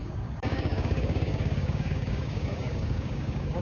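Rough on-location audio of voices and vehicle engine noise at a roadside. It jumps abruptly louder less than a second in.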